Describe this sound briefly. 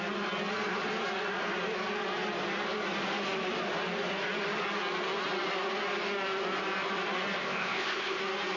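Several two-stroke motocross bikes racing, their engines revving up and down in a constant overlapping drone.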